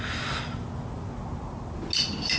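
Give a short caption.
Tableware handled: a couple of short scraping rustles.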